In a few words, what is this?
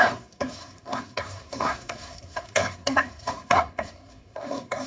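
spatula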